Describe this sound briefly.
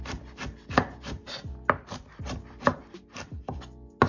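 Chef's knife chopping sweet potato into small dice on a wooden cutting board: a few spaced strokes.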